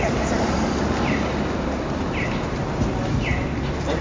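Street noise: a steady rumble of traffic, with a short falling chirp repeating about once a second.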